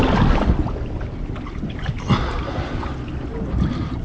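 Water splashing at the side of a boat as a released roosterfish is dropped into the sea right at the start, then water lapping and gurgling against the hull.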